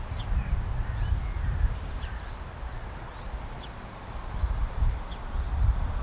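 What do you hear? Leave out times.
Wind buffeting the microphone in an uneven low rumble that swells and fades.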